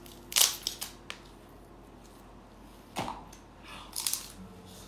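Cooked king crab shell being pulled apart by hand: a few sharp cracks and crunches, the loudest about half a second in, with more near the end as he bites into the meat.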